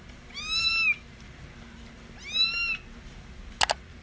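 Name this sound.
cat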